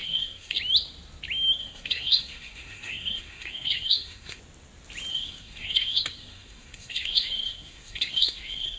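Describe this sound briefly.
A flowerpecker (chim sâu đầu đỏ) calling over and over.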